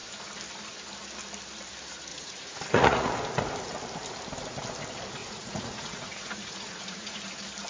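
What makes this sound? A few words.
thunderstorm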